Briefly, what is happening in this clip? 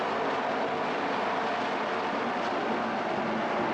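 V8 engines of a pack of NASCAR Craftsman Truck Series trucks running around a short oval, a steady loud drone from many engines at once.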